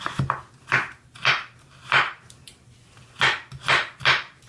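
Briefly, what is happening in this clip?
Kitchen knife chopping crumbly solid bubble bars on a wooden cutting board, each stroke a sharp knock with a crunch.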